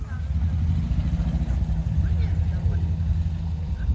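A motor vehicle's engine running at low speed: a steady low rumble that swells about half a second in, with faint voices in the background.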